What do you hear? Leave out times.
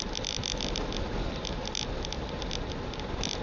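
Steady rush of wind over the microphone and tyre noise from a road bike coasting downhill at about 50 km/h, with frequent sharp clicks throughout.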